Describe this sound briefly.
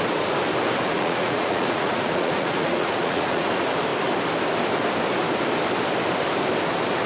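A small waterfall pouring over a rock ledge into a plunge pool: a steady, unbroken rush of falling and splashing water.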